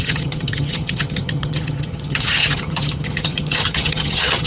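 1999 Pacific Aurora football trading cards handled by hand: cards sliding and flicking against one another with a papery crinkling, in quick clicks and two or three short swishes, the louder ones about halfway through and near the end.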